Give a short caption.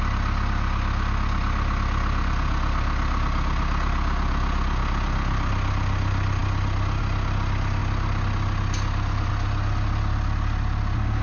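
Tractor diesel engine running steadily close by, its engine speed stepping up and down a few times as the front loader lifts a large tractor tyre off a trailer.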